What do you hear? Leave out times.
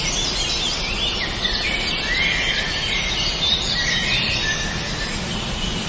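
Outdoor ambience: birds chirping and calling on and off over a steady low rumble.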